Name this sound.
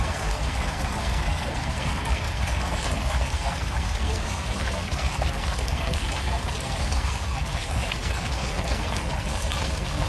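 ambient noise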